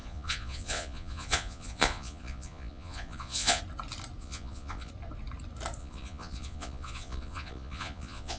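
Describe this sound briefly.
Jindo dog crunching and chewing a dried chicken foot: irregular crisp crunches.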